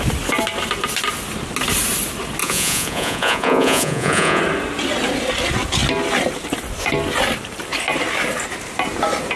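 Metal ladle stirring and scraping in large aluminium cooking pots, with repeated clinks and knocks against the pot rims.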